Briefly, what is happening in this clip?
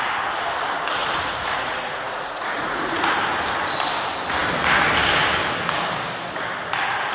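Table tennis ball being played back and forth in a rally: sporadic sharp clicks of the ball off the bats and the table.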